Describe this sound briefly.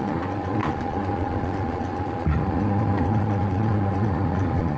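Bench drill press motor running steadily while drilling small holes through a plastic bucket.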